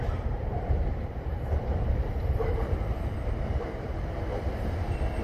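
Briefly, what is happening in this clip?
Electric train running through the station, a steady rumble of wheels on rails.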